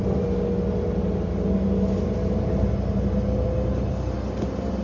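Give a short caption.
City transit bus under way, heard from inside the passenger cabin: the engine and drivetrain run steadily under a constant rumble of road and tyre noise, with a faint whine that drifts slowly in pitch.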